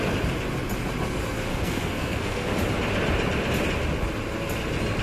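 Intercity bus running close by: a steady heavy rumble with faint clacks about once a second.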